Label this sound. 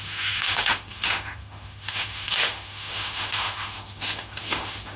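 paper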